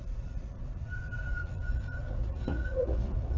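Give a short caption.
Konstal 105Na tram running on its rails, the low rumble growing steadily louder.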